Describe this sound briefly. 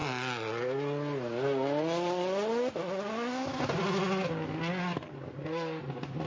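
World Rally Cars' 1.6-litre turbocharged four-cylinder engines revving hard, the pitch rising and falling through gear changes.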